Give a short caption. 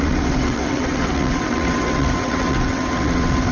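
Allis-Chalmers 190XT Series III tractor's turbocharged six-cylinder diesel engine running steadily while driving, heard from inside the cab, loud with a steady drone.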